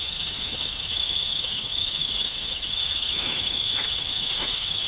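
Chorus of crickets and other night insects trilling steadily, a continuous high-pitched sound at a few different pitches.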